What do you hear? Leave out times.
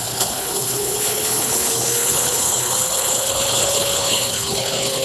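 Walkera V450D03 electric RC helicopter spooling up.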